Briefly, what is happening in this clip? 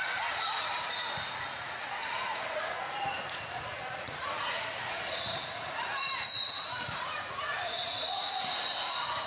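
Indoor volleyball match in a large echoing sports hall: many overlapping voices of players and spectators, with the thuds of the volleyball being hit and bouncing on the court.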